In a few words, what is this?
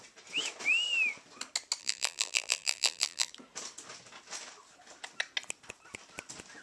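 clicking noises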